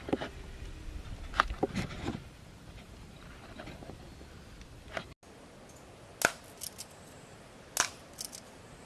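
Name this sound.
BB pistol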